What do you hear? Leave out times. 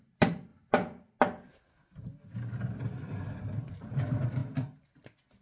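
A hammer knocking on a small wooden house's plank roof, about seven quick blows, with a few heavier knocks a little later.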